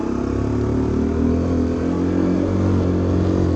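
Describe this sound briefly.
Small motor scooter's engine running under the rider while riding a rough mountain track, its pitch rising and falling with the throttle.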